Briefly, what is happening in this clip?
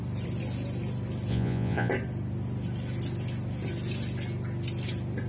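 Soapy water poured from a plastic basin over a steel bar, splashing in short spells, with a few sharp clinks and knocks of the basin and metal.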